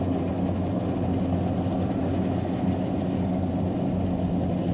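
Kubota DC70 combine harvester's diesel engine running steadily as the machine cuts rice and crawls on its tracks through soft, waterlogged mud; an even, low drone.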